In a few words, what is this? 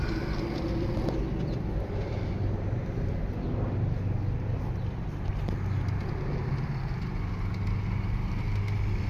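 outdoor ambience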